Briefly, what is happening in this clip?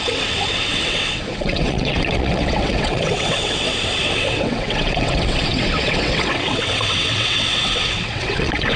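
Scuba diver breathing through a regulator underwater.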